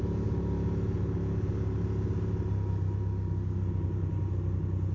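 2006 Ducati Monster 620's air-cooled L-twin engine running steadily at low road speed, heard from the rider's seat as an even, low rumble.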